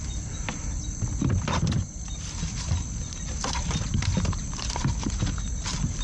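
Irregular knocks and rattles of a wire-mesh fish trap being handled in shallow water, the loudest cluster about one and a half seconds in. Insects chirr steadily behind.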